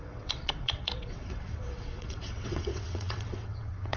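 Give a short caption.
A string of sharp clicks close to the microphone.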